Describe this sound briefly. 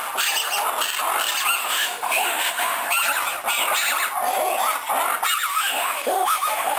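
Black-and-white ruffed lemur calling loudly and without a break, many harsh overlapping calls: the species' loud-call chorus.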